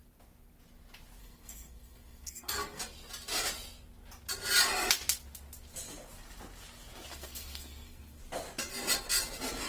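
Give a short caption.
Metal spatula scraping and clinking against a frying pan in scattered strokes as an omelette is loosened and folded, with a faint sizzle from the pan.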